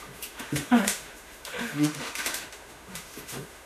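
Plastic grocery bags and packaging rustling and crinkling as they are handled, under short bits of voice: an exclamation about half a second in and a laugh near the middle.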